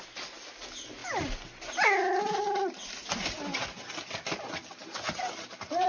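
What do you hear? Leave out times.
Puppies about four and a half weeks old whining and yipping.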